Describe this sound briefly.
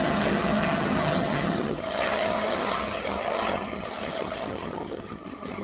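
Airliner passing close by.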